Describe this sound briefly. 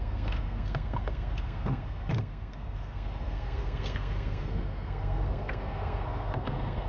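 Semi-truck tractor's diesel engine idling steadily, under runs of quick metallic clicks and knocks as air-line gladhand couplings and hoses are handled.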